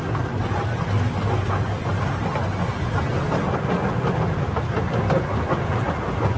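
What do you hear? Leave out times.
Casey Jr. Circus Train's small cars rolling along narrow-gauge track: a steady low rumble with a constant run of wheel clicks and rattles over the rails.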